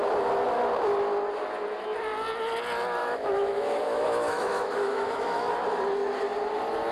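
V8 Supercar racing engines running hard at high revs. The engine note drops in steps twice, about one and three seconds in.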